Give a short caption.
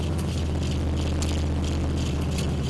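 Hot-rod V8 running loud through open, unmuffled headers, its pitch shifting a few times early on, with clusters of sharp pops as it backfires and spits fire out of the carburetor.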